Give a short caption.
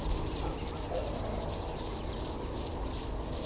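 Baitcasting reel on a retrieve.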